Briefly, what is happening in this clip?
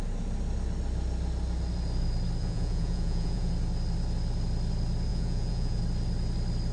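Excavator diesel engine running steadily, heard from inside the cab.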